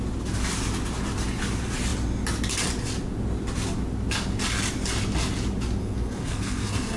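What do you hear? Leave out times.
Paper cupcake liners crinkling and rustling as they are peeled apart from a stack and set into a metal muffin tin, with light clatters from the tin.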